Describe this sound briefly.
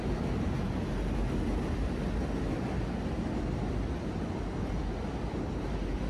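Elevated 7-line subway train passing overhead on Roosevelt Avenue.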